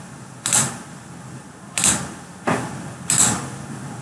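Computer mouse clicks picked up by the microphone: four sharp single clicks at uneven gaps of about a second.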